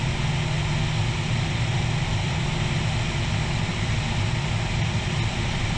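Steady in-flight noise of a single-engine light airplane: an even rush of air with a low engine drone underneath.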